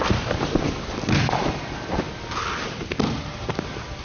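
Bare feet stepping and shuffling on foam grappling mats during a double leg takedown, with sharp slaps and thuds as one man is lifted and brought down onto the mat. The two loudest impacts come about a second in and about three seconds in.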